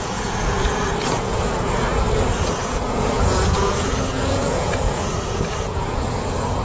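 Honeybees buzzing around the entrance of a top-bar hive, the buzz of single bees coming and going as they fly past. A soft low thump about three and a half seconds in.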